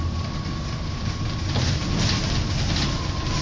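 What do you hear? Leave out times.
Plaxton President double-decker bus heard from on board while it drives: a low engine and road rumble with a thin steady whine from the drivetrain and rattling from the body.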